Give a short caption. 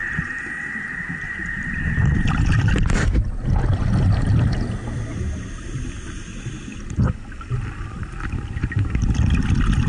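Scuba diver breathing underwater through a regulator.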